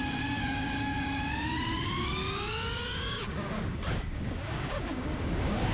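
FPV quadcopter's brushless motors and propellers whining, the pitch climbing as the throttle is raised. A little past halfway the whine breaks into a choppy warble as the drone flips over, then climbs again near the end. Wind rumbles on the onboard microphone throughout.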